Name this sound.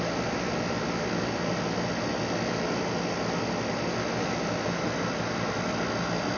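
background noise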